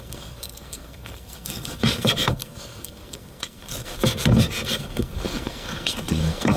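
Intermittent hand-work sounds: short scraping and rubbing strokes with sharp knocks, coming in a few clusters a second or two apart.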